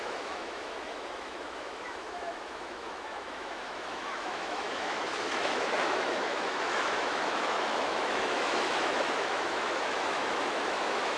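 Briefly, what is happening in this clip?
Ocean surf breaking and washing in: a continuous rush of foaming water that swells louder and eases off several times.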